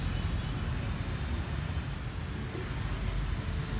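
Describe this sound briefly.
Outdoor city ambience: a steady low rumble of traffic.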